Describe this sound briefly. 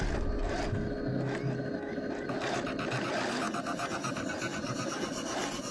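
Remote-control model tank's tracks grinding, scraping and clattering over dry dirt and stones.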